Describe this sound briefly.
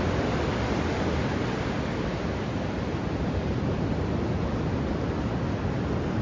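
Mediterranean surf washing onto the beach: a steady rush of breaking waves that swells and eases.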